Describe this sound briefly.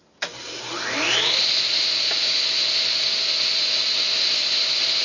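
Old Sears Craftsman table saw: a few light knocks and clicks.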